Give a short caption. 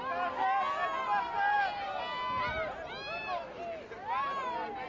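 Passing parade group shouting and calling out in high voices, short cheers one after another.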